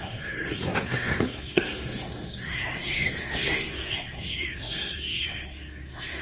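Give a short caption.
Birds chirping and calling, many short notes and quick falling strokes.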